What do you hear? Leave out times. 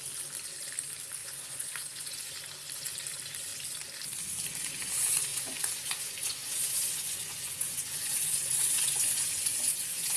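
Spice-marinated fish steaks shallow-frying in hot oil in a non-stick pan.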